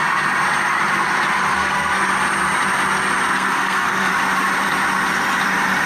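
Steady, unchanging hiss with a faint low hum underneath: constant room background noise.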